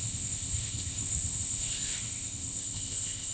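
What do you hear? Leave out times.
Outdoor background noise with a steady low hum like a distant engine or traffic, and a constant thin high-pitched whine.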